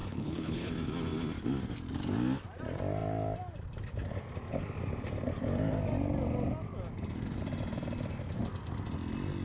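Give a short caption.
Several enduro dirt bikes running at idle together, a steady engine hum, with indistinct voices over it.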